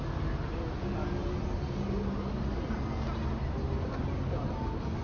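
Street ambience at a busy road crossing: traffic running past with a steady low rumble, mixed with the voices of a crowd of pedestrians.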